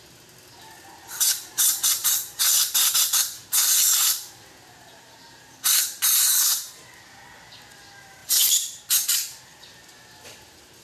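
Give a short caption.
Aerosol throttle-body cleaner sprayed through its straw into a throttle body in repeated short bursts.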